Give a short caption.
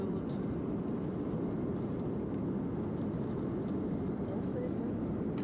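Steady, loud airliner cabin noise in flight.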